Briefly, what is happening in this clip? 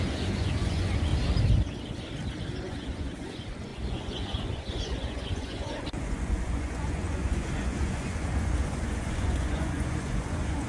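Outdoor city street ambience: passing traffic and the voices of people around, over a heavy uneven low rumble of wind on the microphone.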